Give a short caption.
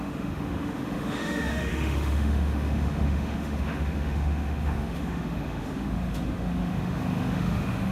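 Domestic tabby cat meowing.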